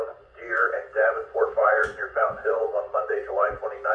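Speech from a two-way radio's speaker: an AnyTone 578 manpack receiving a net control operator reading a situational awareness report, the voice thin and tinny.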